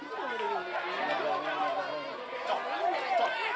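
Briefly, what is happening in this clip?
Overlapping voices of rugby players and sideline spectators: shouts and chatter throughout.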